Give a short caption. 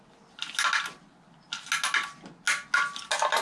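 Socket ratchet clicking in quick runs as the oil sump bolts are run in, after sparser metallic clicks and taps of the bolts being fitted to the sump by hand.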